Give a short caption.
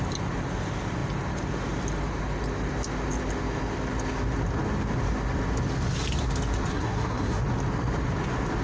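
Car cabin noise while driving.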